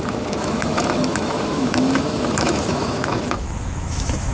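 Wire cutters snipping thermostat wires in a wall box, with gloved hands handling the wires: about seven sharp clicks at irregular intervals over soft rustling.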